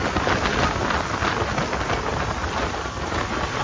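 Powerboat running at speed: a steady engine drone under loud rushing water and spray along the hull, with wind buffeting the microphone.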